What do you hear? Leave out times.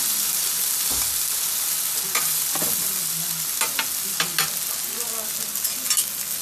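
Food sizzling steadily on a large hot iron teppan griddle, broken by sharp metal clacks and scrapes of spatulas and steel dome lids against the griddle.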